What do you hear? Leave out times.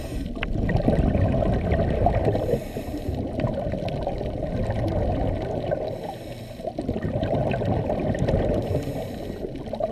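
Scuba diving underwater, heard through a camera housing: muffled water noise that swells and fades.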